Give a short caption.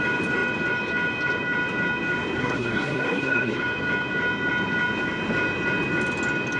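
Railroad grade-crossing warning bell ringing rapidly and steadily over the rumble and wheel clatter of a train rolling through the crossing.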